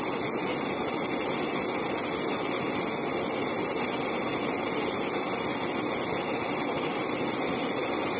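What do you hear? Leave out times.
A 1949 Spit-Fire A-100 alcohol blowtorch burning with a steady hiss of its pressurised flame jet, slowly growing a little louder.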